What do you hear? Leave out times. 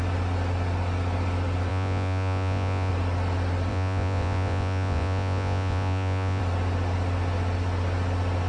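MBTA GP40MC diesel-electric locomotive idling at a standstill: a loud, steady low hum that does not change pitch or level.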